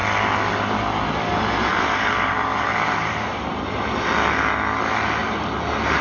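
Can-Am ATV engine revving under load as the quad spins donuts in deep snow, the engine note rising and falling every couple of seconds.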